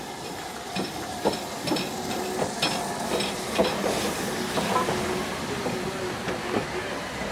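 A train rolling along the track, its wheels clicking and knocking over rail joints at an uneven pace, with a faint steady tone under it.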